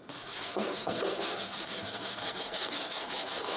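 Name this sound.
sandpaper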